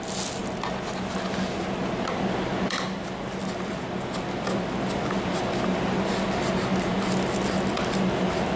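Hand-screwing work with a Phillips screwdriver: scattered light clicks and plastic rustles over a steady low hum, as a power hub is screwed to a metal frame bar.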